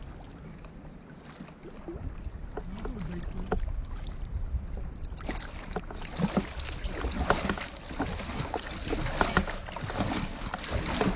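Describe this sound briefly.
Double-bladed paddle strokes splashing and dripping beside an inflatable kayak, with water slapping against the hull.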